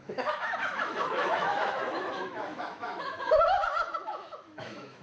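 Live audience laughing: a crowd's mixed laughter that breaks out about half a second in, is loudest a little past halfway, and dies away near the end.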